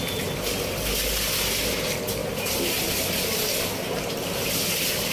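Refined cooking oil being poured in a steady stream into a large pot of mutton korma masala on the fire.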